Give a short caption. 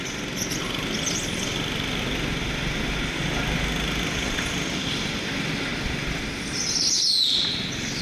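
Go-kart running on an indoor track, heard from a camera mounted on the kart.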